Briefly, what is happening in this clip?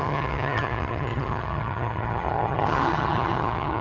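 Pickleball paddles striking a hard plastic ball.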